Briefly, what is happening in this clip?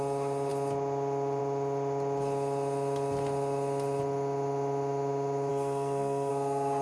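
Hydraulic test bench's pump running under pressure at about 1200 PSI, giving a steady, even hum.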